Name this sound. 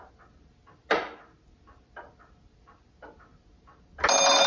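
electric bell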